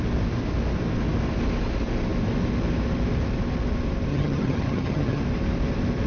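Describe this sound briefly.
Motorcycle engine droning at steady revs while riding at speed, under a loud, continuous rush of wind noise.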